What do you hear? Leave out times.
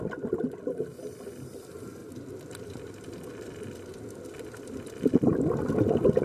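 Scuba divers' exhaled regulator bubbles heard underwater through a camera housing.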